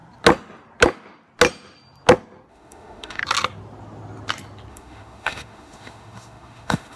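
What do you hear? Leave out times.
Hatchet chopping into a wooden 4x4 beam.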